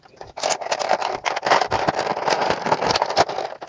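Clear plastic blister packaging crinkling and crackling as it is handled, a dense run of crackles that begins about half a second in.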